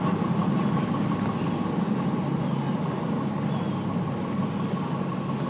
Ames, IA, USA - CyRide on campus